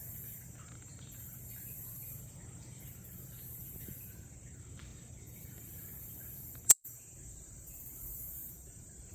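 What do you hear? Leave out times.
Steady low hum with a faint, high pulsing chirping, like insects, throughout.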